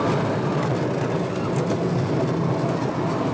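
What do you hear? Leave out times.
Roller coaster train running along its track, heard from a rider's seat: a loud, steady rumble of the wheels on the rails.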